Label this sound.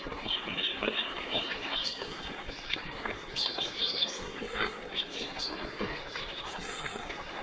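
quicksand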